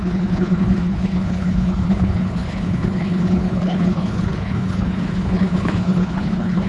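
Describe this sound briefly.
A vehicle engine idling steadily with a low, even hum, with faint voices in the background.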